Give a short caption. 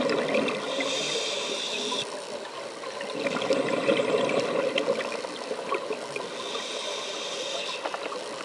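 Scuba diver breathing through a regulator underwater: a bubbling exhalation surge.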